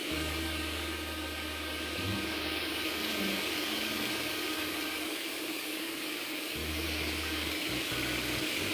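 Miyako electric fan running at speed with a homemade propeller cut from a plastic Aqua water bottle: a steady rush of air over a motor hum.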